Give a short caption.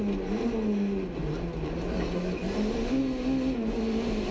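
Renault 5 GT Turbo's turbocharged 1.4-litre four-cylinder, tuned to about 300 hp, heard from inside the cabin while driven hard on track. The engine note climbs and drops over and over as the car accelerates and lifts.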